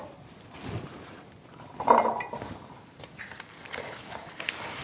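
Scattered clinks and light clatter of kitchenware being handled, the loudest about two seconds in: a plastic funnel set onto a large glass jar and a scoop working through a metal tray of dry, freeze-dried ham cubes.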